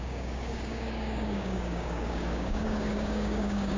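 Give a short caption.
Rushing floodwater with a small engine running over it, the engine's pitch holding steady and wavering slightly.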